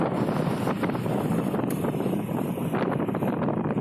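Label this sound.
wind noise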